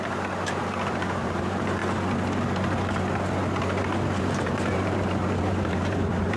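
Miniature railway locomotive's engine running steadily under way with a low even drone, with the carriage clicking and rattling over the 10.25-inch gauge track.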